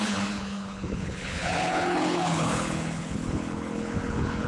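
A small hatchback's engine revving hard as the car passes close by, its note dropping in pitch as it goes by, then rising again as it accelerates away up the road about two seconds in.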